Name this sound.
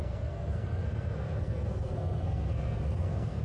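motorcycle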